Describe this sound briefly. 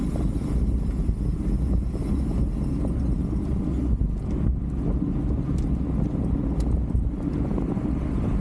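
Wind rushing over the microphone of a 360 camera carried on a racing bicycle at race speed.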